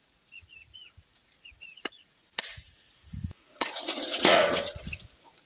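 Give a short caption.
A bolo knife chopping into a husked coconut with a few sharp strikes.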